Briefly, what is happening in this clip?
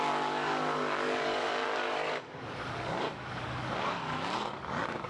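Mud-racing truck's engine at full throttle.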